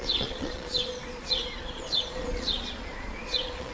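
A small songbird chirping over and over, each chirp a short falling note, about two a second, over a faint steady hum.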